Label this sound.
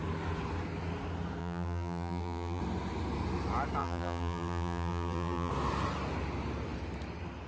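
traffic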